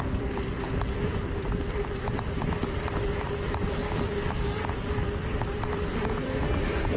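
Wind buffeting the microphone of a camera riding along on a bicycle: a steady low rumble with a faint steady hum and scattered small clicks.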